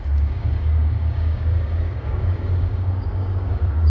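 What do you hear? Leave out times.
Steady low rumble.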